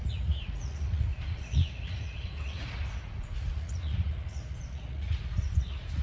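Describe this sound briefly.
Small birds chirping over and over in high, short notes, over an uneven low rumble of outdoor noise on a handheld phone's microphone.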